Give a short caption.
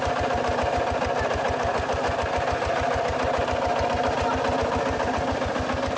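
Kubota RT 140 DI walking tractor's single-cylinder diesel engine running steadily under load as the tractor is driven through dry field soil, a continuous even chug of firing pulses.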